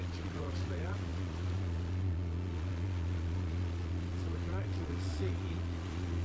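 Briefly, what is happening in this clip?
Outboard engine of a small motorboat running at a steady cruising speed: a constant low drone, with water rushing past the hull.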